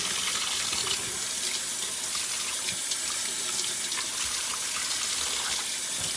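Kitchen faucet running steadily into a stainless steel sink, the stream splashing over a piece of meat being rinsed by hand.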